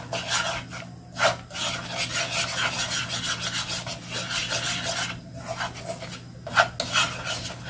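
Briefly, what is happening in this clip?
Wooden spoon stirring and scraping thick, simmering red chili sauce around a nonstick frying pan, a continuous scratchy rubbing with many small strokes, over a faint low steady hum.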